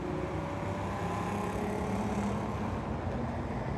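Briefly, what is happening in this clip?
Electric tram starting off and accelerating, its traction motors whining and climbing in pitch over a rumble of wheels on rails.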